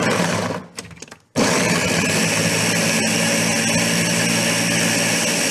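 Countertop blender chopping frozen strawberries with yogurt and sugar: a short burst that fades away, then from a little under one and a half seconds in it runs steadily at full power.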